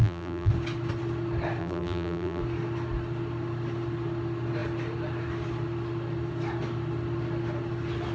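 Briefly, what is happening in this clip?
Steady mechanical hum holding two constant pitches.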